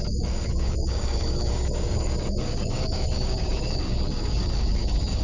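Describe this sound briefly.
Quadcopter in low flight, heard through its onboard camera: a steady high whine holding two fixed tones over a low rumble, broken by brief dropouts.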